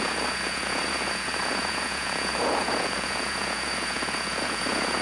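Piper Seneca's twin piston engines and propellers heard inside the cockpit, a steady drone with rushing air noise, at slow-flight power during a descent.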